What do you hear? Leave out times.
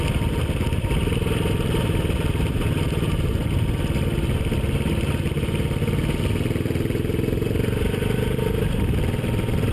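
Single-cylinder four-stroke enduro motorcycle engine running steadily at speed on a dirt track, heard from a camera mounted on the bike itself.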